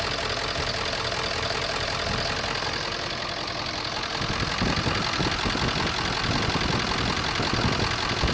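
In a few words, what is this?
diesel engine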